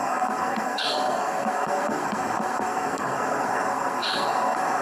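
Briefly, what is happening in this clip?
A red-necked crake foraging in dry leaf litter: a scatter of soft ticks and rustles as it picks through the leaves.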